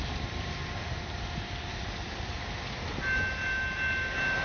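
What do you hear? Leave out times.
Freight train approaching from a distance behind two Kansas City Southern diesel locomotives, a steady low rumble.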